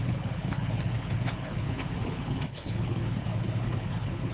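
Truck engine idling steadily, with a few light metallic clinks from a tow chain being handled and hooked on.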